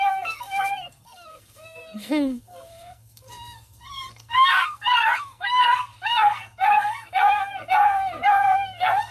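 Black and tan coonhound puppy whining and yelping: a few cries near the start, then from about halfway a fast run of short, high, repeated yelps, two to three a second. It is the fussing of puppies that dislike their new identification bands.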